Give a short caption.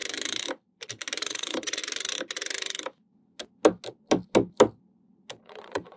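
Small magnetic balls clicking sharply as they snap onto one another, one at a time and sometimes in quick runs. Between the clicks are stretches of rubbing, rattling noise.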